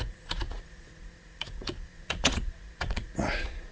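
Computer keyboard keys pressed in irregular, separate taps, a dozen or so clicks, as keyboard shortcuts for copying and pasting are tried.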